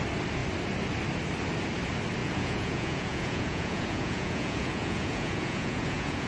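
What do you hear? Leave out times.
A large river waterfall on the Snake River, heavy white water pouring over a basalt ledge, making a steady, even rushing noise throughout.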